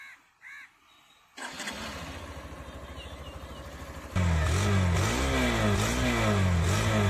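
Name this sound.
motorcycle engine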